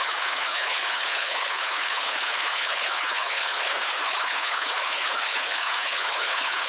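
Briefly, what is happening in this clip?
Small woodland waterfall splashing steadily down a stream: an even, hissy rush of falling water with little low rumble.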